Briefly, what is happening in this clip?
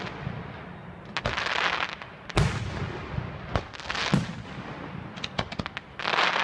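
Fireworks display: aerial shells bursting one at a time, each loud bang trailing off in a long echo.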